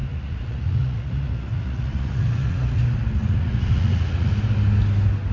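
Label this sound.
pickup truck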